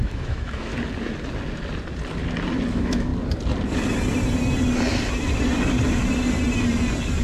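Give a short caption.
Mountain bike riding fast down a dirt trail: tyres rolling over packed dirt and roots, the bike rattling over bumps, and wind buffeting the microphone. A steady buzzing hum comes and goes.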